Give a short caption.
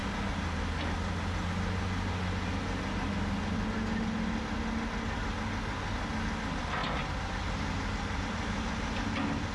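Heavy diesel engines running steadily: a CAT log loader working its grapple beside an idling Kenworth T800 log truck.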